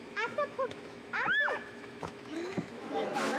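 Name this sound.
children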